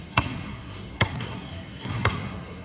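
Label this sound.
basketball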